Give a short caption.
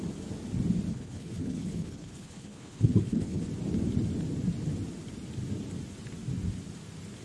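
Thunder rolling over steady rain.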